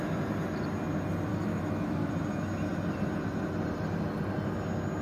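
Electric ducted-fan jets of a radio-controlled Airbus A320 model airliner flying far off: a steady distant whine over a steady rush of outdoor air noise.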